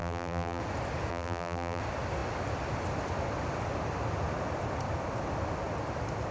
Viskenai, Lithuania, wind in abandoned cemetery
old abandoned cemetery. nothing left, just fallen wooden cross and walls buit of stones. very strong wind
Utenos apskritis, Lietuva, April 2020